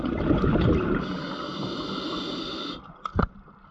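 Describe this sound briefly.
Scuba regulator breathing heard underwater: a hissing inhale through the regulator.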